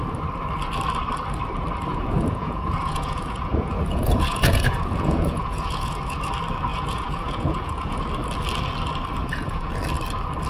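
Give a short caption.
Road bicycle rolling on asphalt, heard from a bike-mounted camera: steady wind rush on the microphone with tyre and road noise.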